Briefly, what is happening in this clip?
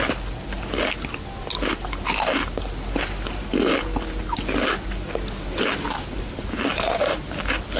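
A person biting into and chewing cucumber.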